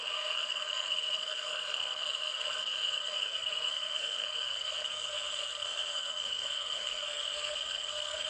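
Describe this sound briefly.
Motor-driven train of 3D-printed plastic gears spinning submerged in water inside a sealed test box, running up in speed: a steady high whine with rattling and churning water, its lower tones rising slowly as the speed climbs. The water makes the gears take a lot of torque to spin.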